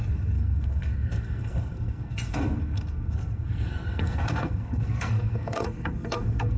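Plastic and metal clicks and knocks from an engine computer module and its plastic mounting bracket being handled and fitted with pliers, a few sharp clicks in the second half, over a steady low rumble.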